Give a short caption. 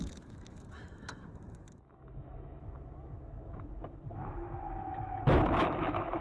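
Car collision caught by a dashcam.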